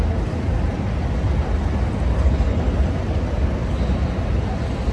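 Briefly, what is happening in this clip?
Steady low rumble of wind buffeting the microphone over open-air city-square ambience, with faint distant voices of passers-by.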